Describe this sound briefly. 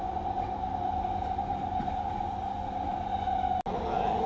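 Doha Metro electric train running, heard from inside the car.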